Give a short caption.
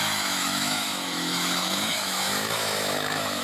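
Honda CRF450 dirt bike's single-cylinder four-stroke engine revved hard, its pitch rising and falling over and over as the rear tyre spins on asphalt in tight circles.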